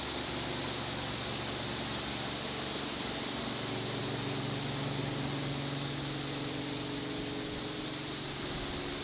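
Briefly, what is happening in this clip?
WashTec SoftCare 2 Pro rollover car wash spraying a car: a steady, loud hiss of water jets from the nozzle bar.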